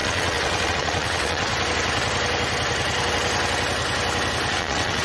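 Yamaha Wolverine side-by-side's engine running steadily at low revs while the machine rolls slowly, an even low drone that holds its level throughout.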